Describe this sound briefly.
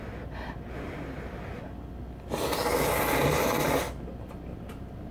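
A person slurping ramen noodles.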